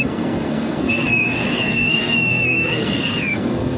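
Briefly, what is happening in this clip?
Sea-Doo GTR 230 personal watercraft's supercharged three-cylinder Rotax engine running at a steady cruise. A high whine over it wavers and cuts out briefly a few times.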